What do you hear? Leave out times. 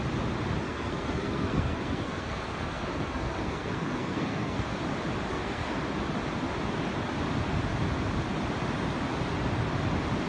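Heavy surf breaking along the shore, a steady wash of noise, with wind buffeting the microphone.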